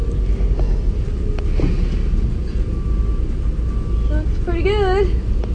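Steady low rumble on a body-worn camera microphone, with a few light clicks as a gloved hand works at a sailboat's companionway hatch. A short wavering voice sound comes near the end.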